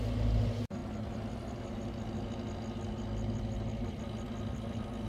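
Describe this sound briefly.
Motor vehicle engine running steadily with road noise.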